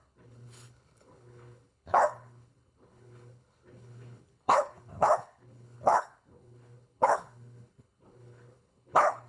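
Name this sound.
dog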